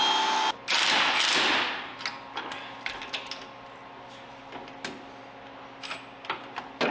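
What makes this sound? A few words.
impact wrench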